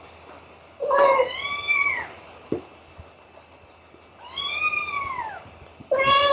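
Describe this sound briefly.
Cats meowing.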